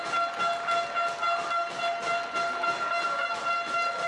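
A horn sounding one long, steady, unwavering note at a rugby ground, fading out just at the end.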